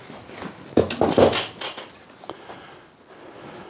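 Metal clatter as a steel swage and a metal bucket are handled at the anvil: a few sharp clanks about a second in, then faint rubbing as vermiculite is wiped off the piece.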